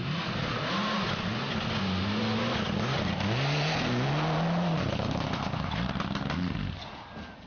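Mitsubishi Lancer Evolution rally car's turbocharged four-cylinder engine at full effort through a hairpin, revving up and dropping back several times as it changes gear and lifts. It fades away over the last second or so.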